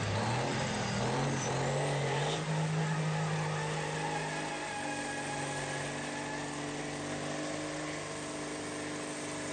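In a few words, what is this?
diesel truck engine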